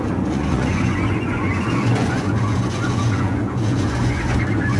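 Small theme-park ride train running along its track: a steady low hum from the locomotive's motor over a broad rumble from the moving train.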